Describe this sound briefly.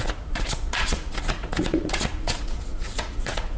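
A tarot deck being shuffled and handled, a dense run of quick, irregular card flicks and clicks.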